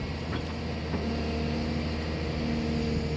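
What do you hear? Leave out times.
A large engine running steadily, its pitch shifting slightly.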